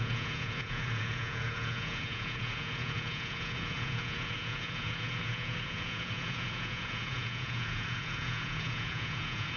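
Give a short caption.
Sport motorcycle engine running steadily at highway speed, heard from a camera mounted on the moving bike, with a constant rush of wind and road noise over the engine.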